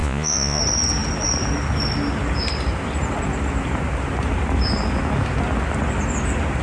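Outdoor ambience by a pond: a steady low rumble with a thin, high-pitched call on top, a slightly falling note broken into short pieces about half a second in, and one short note again about four and a half seconds in.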